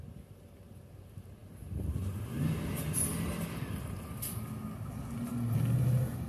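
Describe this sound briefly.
School bus engine running quietly.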